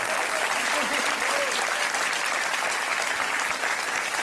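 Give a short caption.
Audience applauding, with scattered cheers.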